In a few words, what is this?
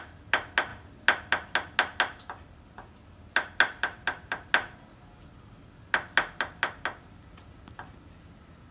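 cleaver chopping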